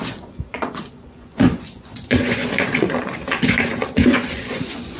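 Sliced onions tipped from a plastic bowl and spread by hand over a parchment-lined baking tray: faint soft rustling and patting, with two sharp knocks, one about one and a half seconds in and one past the middle.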